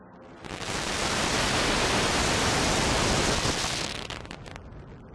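Fighter jet flying low overhead: loud jet noise that comes up sharply about a second in, holds for about three seconds as it passes, then fades away.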